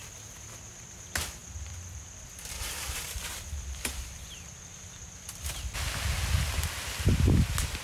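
Dry twigs and branches snapping as they are broken off by hand: sharp single cracks a second or two apart. Near the end come rustling and footsteps through tall grass as the branches are carried off.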